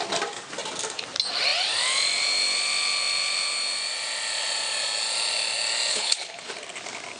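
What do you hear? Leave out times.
Cordless polisher with a black finishing pad polishing a piano-black B-pillar with fine polish.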